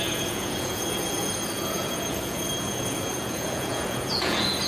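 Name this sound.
bird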